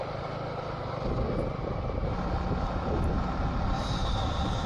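Motorcycle engine running as the bike rides slowly over a rough, potholed mud track, with low rumbling jolts that grow about a second in. A high steady whine joins near the end.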